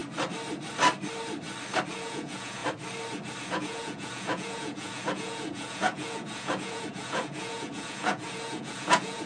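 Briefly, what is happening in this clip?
Canon PIXMA MG2525 inkjet printer printing a page: a steady mechanical whir from the print head moving back and forth and the sheet feeding out.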